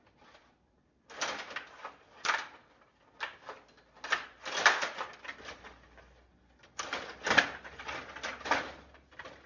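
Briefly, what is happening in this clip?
Stiga Play Off table hockey game in fast play: the control rods clattering as they are twisted and pushed, and the puck clicking against the plastic players and boards. It comes in irregular flurries of rapid clicks and knocks, with short lulls between them.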